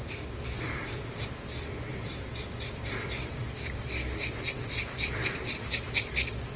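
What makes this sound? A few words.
facial razor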